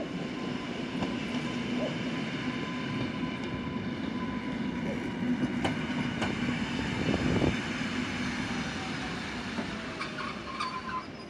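Koleje Śląskie EN71AKŚ electric multiple unit running past with a steady electric hum, loudest as it comes alongside about two-thirds of the way through. Its wheels click now and then and give short high squeals near the end.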